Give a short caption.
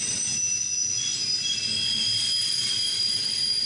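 CSX double-stack intermodal train's well cars rolling past on a curve: a steady rumble of steel wheels on rail, with several high, thin wheel squeals that come and go as the flanges grind against the curved rail.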